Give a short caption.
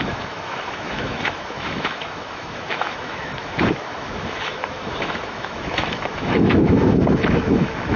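Footsteps on the dirt and gravel of an old railroad bed, at a steady walking pace.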